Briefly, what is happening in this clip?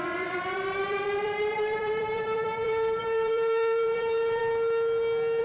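Civil defense siren wailing loudly in slow cycles.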